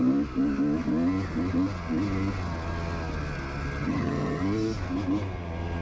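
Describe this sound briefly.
Yamaha YZ250 single-cylinder two-stroke dirt bike engine riding a trail, revving up and dropping back again and again as the throttle is worked on and off.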